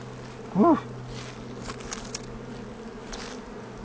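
Italian honey bees buzzing around an opened hive, a steady hum.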